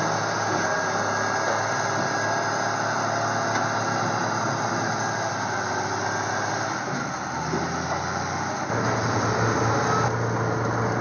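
Heavy diesel engine of a logging grapple skidder running steadily at a low pitch. About nine seconds in the engine note changes to a stronger, slightly higher hum as a utility vehicle's engine takes over, heard from inside its cab.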